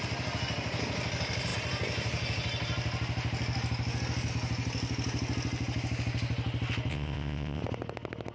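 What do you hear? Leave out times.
Yamaha Sniper 150's single-cylinder four-stroke engine running at idle through a newly fitted Mody5 aftermarket power-pipe exhaust, a steady fast-pulsing exhaust note.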